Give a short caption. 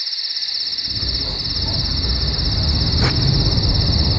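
Crickets chirping in a steady high trill.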